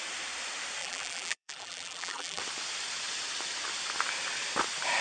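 Steady rushing hiss of water running down a rocky hillside and along a roadside ditch. The sound cuts out completely for a moment about one and a half seconds in. A few light knocks come in the second half.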